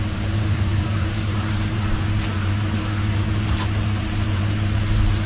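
Steady, high-pitched buzzing of an insect chorus over a low, steady electrical hum.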